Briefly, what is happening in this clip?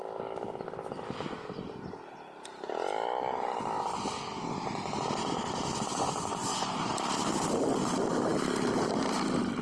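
Desert Aircraft DA-85 twin-cylinder two-stroke petrol engine of a quarter-scale radio-controlled Messerschmitt Bf 109 G model running in flight and on landing.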